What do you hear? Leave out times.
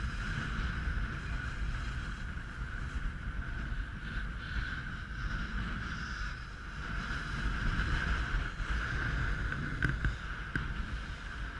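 Wind rumbling on a camera microphone high on an open mountainside, a steady low buffeting with a constant hiss, broken by a few faint clicks.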